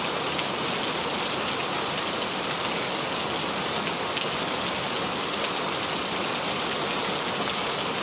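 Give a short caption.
Steady rain falling: an even hiss of many drops with no change in level.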